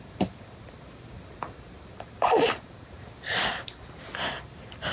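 A five-month-old baby's short vocal burst with a falling pitch about halfway through, followed by a few soft breathy puffs, after some faint mouth clicks from chewing a teether.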